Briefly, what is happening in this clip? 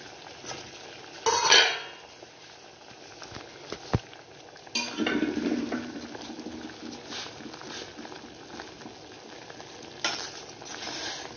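Bathua leaves boiling in water in a stainless steel pot, a steady bubbling hiss. A steel ladle clinks and scrapes against the pot several times as it stirs and lifts out the liquid.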